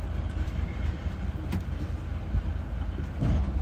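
Fishing boat's engine running steadily with a low pulsing rumble, while the net is hauled. A sharp knock comes a little before halfway, and a short louder sound with a rising pitch near the end.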